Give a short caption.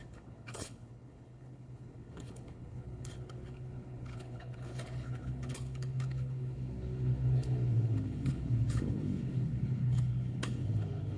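Irregular sharp metal clicks and clinks as a snap ring is worked into its groove with a screwdriver inside a Mazda 3 automatic transmission case, securing the low-and-reverse brake clutch pack.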